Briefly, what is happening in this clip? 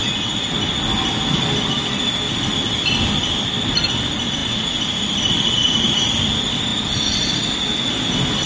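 Steady machine-shop machinery noise with a constant high-pitched whine running throughout.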